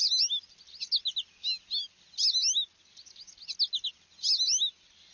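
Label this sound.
birds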